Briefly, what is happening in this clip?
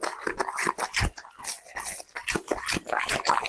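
A dog chewing crisp lettuce leaves: a fast run of wet crunches with short pauses.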